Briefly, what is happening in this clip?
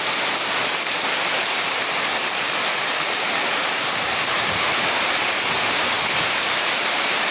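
Heavy storm rain pouring down steadily on the water and the docks, a dense, even hiss.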